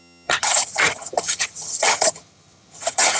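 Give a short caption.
Plastic bubble wrap being cut open with scissors and handled, giving a run of irregular crinkles and crackles.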